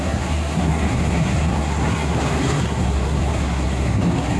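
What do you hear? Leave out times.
Angkot minibus engine and road noise heard from inside the cabin, running steadily.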